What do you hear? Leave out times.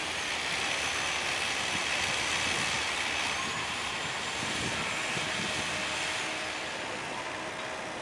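Construction site noise: a steady din of machinery.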